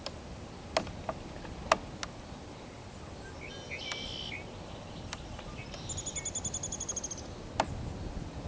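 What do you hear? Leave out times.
Small wild birds calling.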